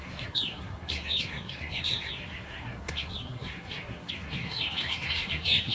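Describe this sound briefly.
Purple martins chattering from their gourd houses.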